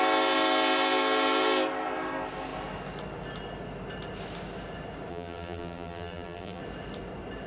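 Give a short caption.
Arkansas & Missouri SD70ACe diesel locomotives pulling a freight train, their engine rumble slowly growing louder as the train approaches.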